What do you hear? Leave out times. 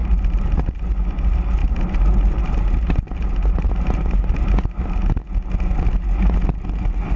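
Loud, steady rush of wind buffeting the microphone of a handlebar-mounted camera on a mountain bike descending fast, mixed with the rolling noise of its hard-inflated all-terrain tyres on asphalt.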